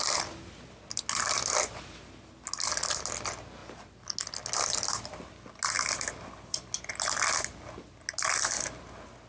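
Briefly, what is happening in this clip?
Stiff-bristled paddle hairbrush scratched and stroked close to the microphone.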